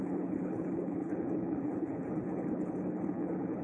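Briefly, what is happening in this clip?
Steady cabin noise inside an Airbus A320 airliner on approach: engine and airflow rushing with a constant low hum.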